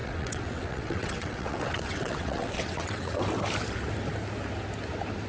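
Shallow creek water rushing steadily over a rippling riffle, with a few faint clicks.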